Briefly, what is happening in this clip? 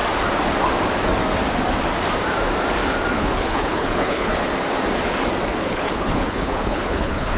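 Ocean surf breaking and washing over a shallow sandy beach as a steady rush, with faint distant voices of bathers here and there.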